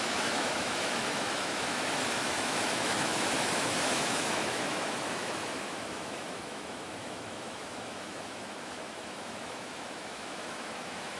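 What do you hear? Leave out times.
Ocean surf.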